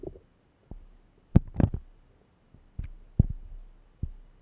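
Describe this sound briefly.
Irregular muffled taps and knocks on a submerged camera's waterproof housing, picked up underwater over a faint low rumble; juvenile sockeye salmon are crowding and bumping against the lens.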